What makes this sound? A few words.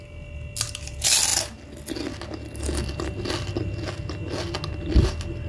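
food crunching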